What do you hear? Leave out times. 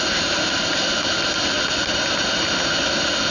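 Steady hiss with a few faint, scattered clicks.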